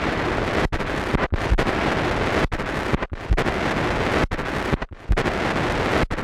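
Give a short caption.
Abstract turntablism: a stylus riding a broken, cracked vinyl record through a DJ mixer, giving loud crackling noise and pops.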